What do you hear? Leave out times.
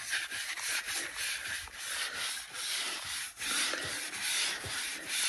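Melamine foam sponge (magic eraser), wet with cleaner, scrubbing back and forth over a car's steering wheel rim: a run of quick, scratchy rubbing strokes.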